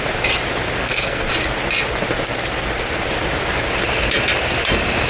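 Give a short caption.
Gopchang sizzling on a Skeppshult cast-iron pan as a steady hiss, with metal tongs clicking sharply against the pan as the pieces are turned.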